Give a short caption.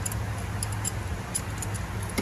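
Metal hand tools clinking while a spark plug is taken out of the engine with a ratchet, extension and spark plug socket: scattered light clinks.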